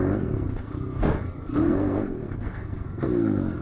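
Small four-stroke dirt bike engine on the move, its pitch rising and falling several times as the throttle is opened and closed, with some rattle from the bike.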